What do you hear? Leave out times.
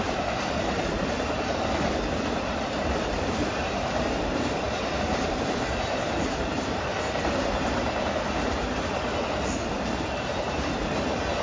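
Amtrak Auto Train's autorack cars passing close by at speed.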